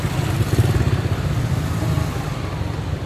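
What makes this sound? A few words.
engine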